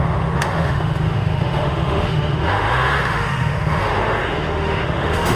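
Several enduro dirt bike engines running at low speed, loud and steady, with the engine note wavering as the bikes are worked over fallen logs.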